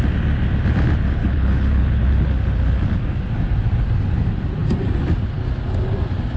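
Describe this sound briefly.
Motorbike engine running under way, with wind and road noise rushing over the microphone; the engine note shifts as the bike slows and picks up speed.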